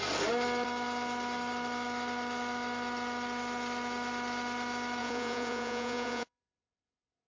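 Kity 636 planer/thicknesser switched on, its motor and cutter block coming up to speed within about half a second and then running steadily with a constant whine. No cut is heard, because the machine isn't feeding the board through. The sound cuts off suddenly about six and a half seconds in.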